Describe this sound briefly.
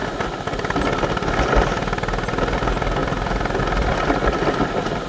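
Go-kart engine running at speed, heard from a camera mounted on the kart.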